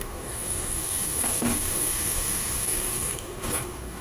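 E-cigarette atomizer coil sizzling with a steady high hiss for about three seconds as vapor is drawn through it. One sharp pop about one and a half seconds in is the loudest moment.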